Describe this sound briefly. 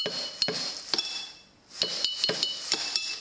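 Rhythmic clinking and jingling percussion.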